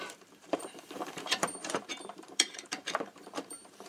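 T-handle socket wrench turning the screw of a bearing puller clamped on a moped crankshaft bearing: irregular metallic clicks and knocks of the tool, with a sharp click at the start.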